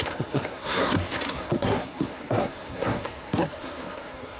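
A landed salmon flapping against the floor of a small boat, giving a series of irregular knocks and thumps, the loudest about halfway through.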